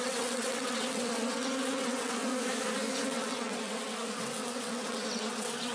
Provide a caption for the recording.
A swarm of wasps recorded in my backyard with a Sony PCM D100.
Insect, Fly, Swarm, Wasp, Bee, Buzz